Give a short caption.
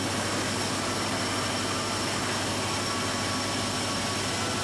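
Automatic bucket-filling machine running, water pouring from its spouts into rows of plastic flower buckets: a steady rushing noise over a low hum.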